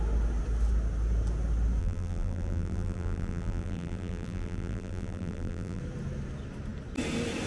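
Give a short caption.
A steady low outdoor rumble.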